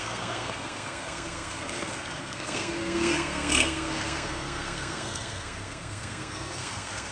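Woven plastic sack rustling as it is laced shut with string, over a steady low rumble. The rumble swells about two and a half to three and a half seconds in, and there is one sharp click near the end.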